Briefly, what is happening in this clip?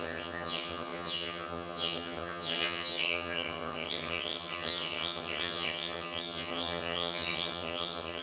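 Wild songbird calling over a steady outdoor hiss.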